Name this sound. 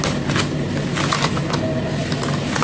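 baking paper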